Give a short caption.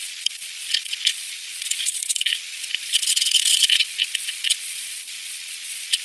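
Praying mantis (Sphodromantis aurea) chewing an adult locust.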